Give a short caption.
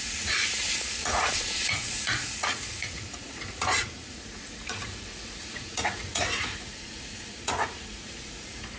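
Chopped onions sizzling in oil in a frying pan while a metal spatula stirs and scrapes them, its strokes clicking against the pan at irregular intervals.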